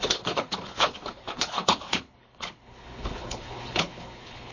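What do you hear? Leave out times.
Hard plastic dog-door flap clattering as a dog pushes through it.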